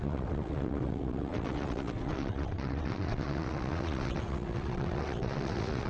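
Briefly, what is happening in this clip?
Sport motorcycle ridden at highway speed: heavy wind noise on the microphone over the engine's drone, whose pitch climbs slowly and drops back a couple of times.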